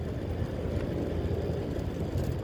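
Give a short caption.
Honda motorcycle running in city traffic, engine hum and road noise throughout.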